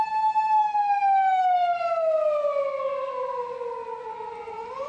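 Emergency vehicle siren wailing: one long tone held high, then falling slowly over about four seconds and swooping back up near the end.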